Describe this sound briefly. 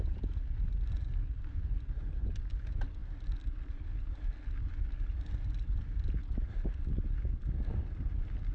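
Mountain bike riding over a rough dirt trail: tyres on dirt and gravel, with scattered knocks and rattles from the bike over rocks, and wind rumbling on the camera microphone.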